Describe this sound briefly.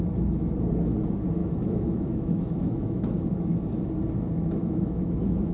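A steady low mechanical hum with a constant pitched drone, broken by a few sharp faint clicks.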